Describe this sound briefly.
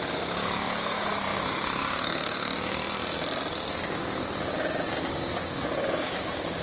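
Vintage motorcycle engine running loud and hard as the bike climbs a steep hill.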